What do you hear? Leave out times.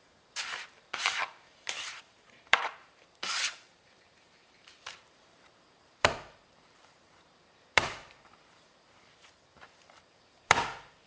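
Plastic bench scraper scraping sticky bread dough off a wooden board in about five quick strokes.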